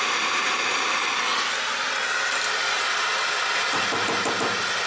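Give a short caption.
Gas torch flame hissing steadily while heating a steel collar red-hot for a shrink fit onto a threaded rod.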